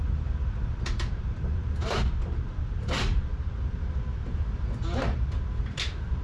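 Handling noises at a wall-mounted panel: about six short knocks and clicks spread through the stretch, over a low steady rumble.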